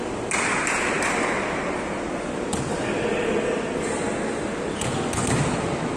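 Volleyball play in a sports hall: several sharp smacks of the ball being hit, with crowd noise throughout and a sudden burst of crowd noise about half a second in that fades over the next two seconds.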